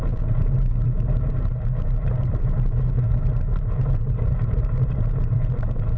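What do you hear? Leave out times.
Steady low rumble of riding noise on a bicycle-mounted GoPro Hero3: wind buffeting the camera and the bike's tyres rolling over gravel.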